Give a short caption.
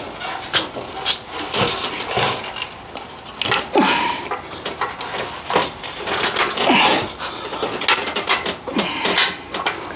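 Metal tools and hardware clinking and clicking irregularly, with a few sharper knocks, while a bolt is worked in by hand at the front of a Jeep's frame.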